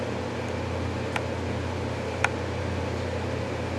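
Steady low hum of room background noise, with two short sharp clicks, one about one and a half seconds in and one about two and a half seconds in.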